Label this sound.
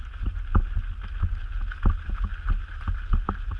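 footsteps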